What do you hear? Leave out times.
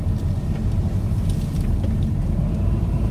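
Car driving slowly: a steady low rumble of engine and tyres on the road, with a faint engine hum that rises and falls in pitch and a few light knocks.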